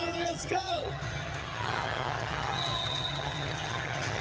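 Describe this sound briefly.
Volleyball hall din: overlapping voices of many players and spectators echoing in a large hall, with volleyballs being hit and bouncing on the sport-court floor. A steady low hum runs underneath, and a few short high tones cut through.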